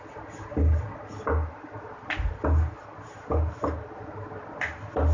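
Wooden rolling pin rolling out puri dough on a wooden board, giving a string of soft knocks against the board, about eight of them, irregular and often in pairs.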